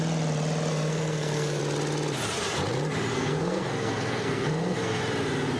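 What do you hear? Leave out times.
Pulling tractor's engine running loud at steady high revs.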